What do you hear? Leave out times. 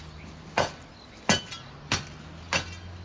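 Steel bar being driven down into broken concrete rubble.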